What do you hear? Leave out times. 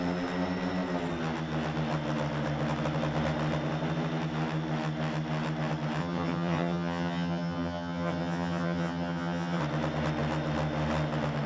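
Four Multistar 2212 920kv brushless motors spinning 10x4.5 propellers on a 450 quadcopter, heard up close from the camera mounted on the frame: a loud, steady buzzing drone whose pitch wavers with the throttle.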